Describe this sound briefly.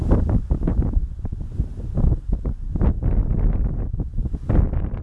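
Wind buffeting the microphone in loud, irregular low rumbling gusts that drown out everything else.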